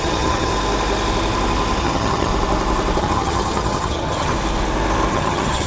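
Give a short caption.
Robert Sorby ProEdge belt sharpener running steadily, its motor humming and the abrasive belt hissing as a half-inch bowl gouge held in the jig is swept across it, grinding the edge.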